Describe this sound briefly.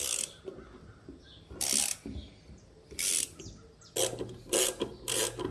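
Screwdriver working a rusted screw out of an old airgun's steel frame.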